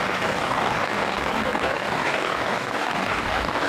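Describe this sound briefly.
Heavy rain falling steadily, a dense even hiss of many drops hitting surfaces.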